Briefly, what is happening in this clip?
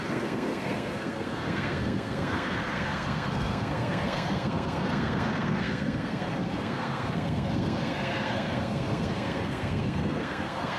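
Airbus A321neo's two Pratt & Whitney PW1100G geared turbofan engines at takeoff thrust, a loud steady jet noise through the takeoff roll and climb-out.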